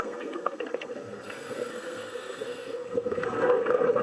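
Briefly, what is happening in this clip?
Scuba diver breathing through a regulator underwater.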